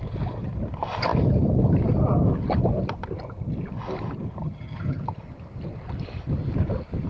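Water sloshing and slapping against the hull of a small outrigger boat at sea, with wind buffeting the microphone. Scattered small knocks and clicks throughout, and a louder surge of water about half a second in.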